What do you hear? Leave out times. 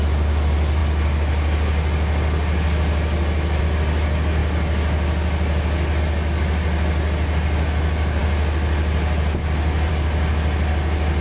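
Large sawmill band saw running steadily with a strong low hum, its blade sawing through a gayam log.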